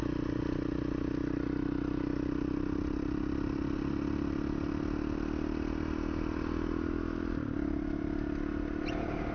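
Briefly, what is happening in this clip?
Honda CRF450 dual-sport motorcycle's single-cylinder four-stroke engine running at a steady cruise, its pitch easing up and down a little, with the tyres crackling over a gravel road.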